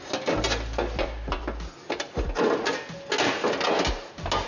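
Sheet-aluminium panel being pushed and wriggled into a tight fit in a car's radiator support, with irregular clattering knocks and scrapes of metal against metal. The sharpest knocks come in the second half.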